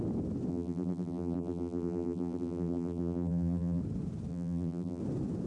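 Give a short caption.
Robinson R22 helicopter in flight, heard from on board: a steady low rumble of its piston engine and rotor.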